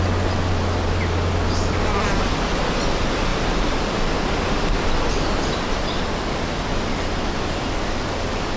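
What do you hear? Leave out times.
Insects buzzing steadily, with a continuous low hum.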